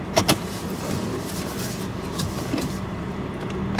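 Inside a car cabin: a steady hum of the car's running engine, with two sharp clicks close together about half a second in.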